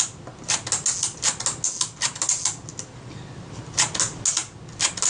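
A Kodak Retina IIIc leaf shutter being cocked and released by hand again and again, making clusters of sharp little metallic clicks. The clicks come from the retard gear train, just adjusted to set the slow-speed timing, which the repairer now judges a bit slow.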